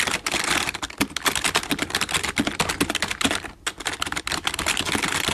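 Rapid, continuous clicking like fast typing on a keyboard, with a brief lull about three and a half seconds in.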